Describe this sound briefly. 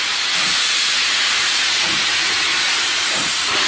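Steam locomotive pulling away.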